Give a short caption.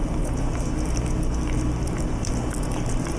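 A cat chewing and biting at a cooked pork chop on a plate.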